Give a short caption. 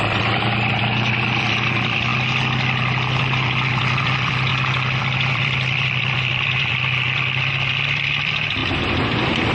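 A heavy vehicle engine running steadily with a low, even hum.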